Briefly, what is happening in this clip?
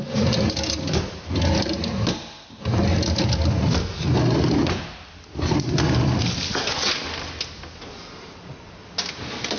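Kitchen cabinet drawers being pulled open and pushed shut several times, with runners sliding and fronts knocking closed.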